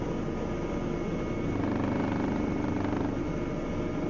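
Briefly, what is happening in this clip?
Steady helicopter cabin noise: engine and rotor drone from inside the aircraft, with a constant high whine over it.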